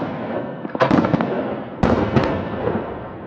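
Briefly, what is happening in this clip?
Aerial firework shells bursting in quick succession.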